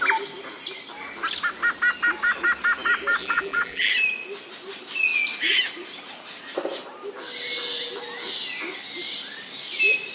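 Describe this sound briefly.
Woodland birds calling and chirping, with short whistles and glides from several birds.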